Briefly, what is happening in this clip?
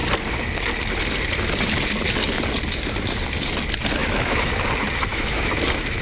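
Wind buffeting the camera microphone, mixed with the continuous clatter and knocking of a mountain bike riding fast down a rough, technical trail.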